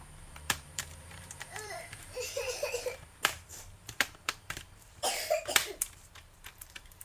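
Sharp clicks and snaps as the laptop's bottom cover is pried off with a tool and its clips pop free, over a steady low hum. A young child's voice babbles briefly twice, in the middle and again a little later.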